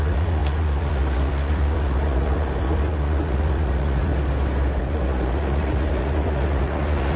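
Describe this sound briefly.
Steady low rumble of a van engine idling close by, with street traffic noise and faint voices around it.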